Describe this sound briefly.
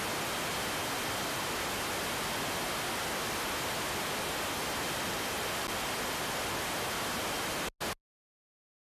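Loud static hiss that cuts in and out abruptly.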